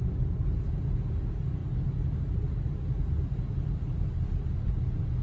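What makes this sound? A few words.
vehicle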